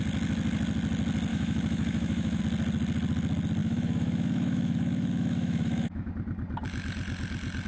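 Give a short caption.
ATV engine running at a low, steady pace.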